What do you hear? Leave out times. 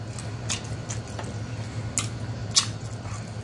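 A person chewing a mouthful of food: irregular wet smacks and mouth clicks, about nine of them, over a steady low hum.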